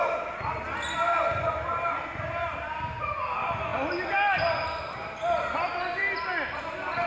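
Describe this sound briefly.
Basketball being dribbled on a hardwood gym floor, with sneakers squeaking and the indistinct voices of players calling out, echoing in a large gym.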